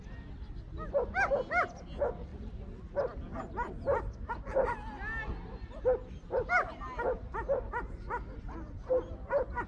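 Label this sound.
dog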